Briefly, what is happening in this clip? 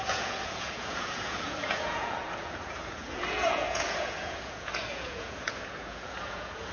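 Ice hockey rink during play.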